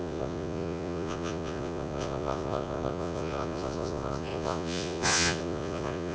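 Thick cake batter pouring from a plastic food processor bowl into a paper-lined cake tin: faint soft squishes and small ticks over a low steady hum, with one brief louder noise about five seconds in.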